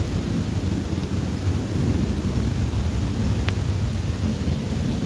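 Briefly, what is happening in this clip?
Steady low rush of a shallow brook flowing.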